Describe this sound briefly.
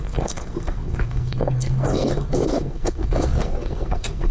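Close-miked chewing of soft rice and scrambled egg, with many irregular wet mouth clicks and smacks, and wooden chopsticks scraping and tapping in the bowl as the next mouthful is gathered.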